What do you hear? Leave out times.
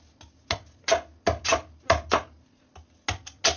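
A long kitchen knife chopping repeatedly into a coconut's husk and shell, partly on a wooden chopping board.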